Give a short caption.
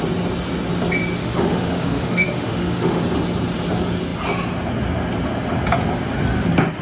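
Mazak VCS-530C CNC vertical mill running, its spindle head moving down on its axis slides.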